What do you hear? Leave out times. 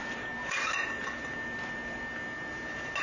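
Copper pipe fittings clinking and scraping metal on metal as they are handled and fitted onto a copper pipe, in short bursts.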